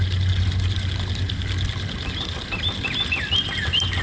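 A bird singing: a quick run of short high notes, some sliding down, starting about two and a half seconds in, over a low steady hum.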